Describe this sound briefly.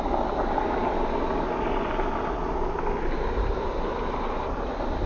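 British Army Land Rover driving down a gravel track: a steady engine note with tyre noise on the loose surface.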